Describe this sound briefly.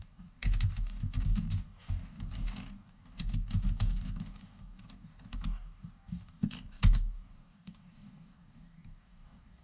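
Typing on a computer keyboard.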